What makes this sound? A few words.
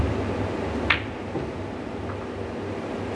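snooker ball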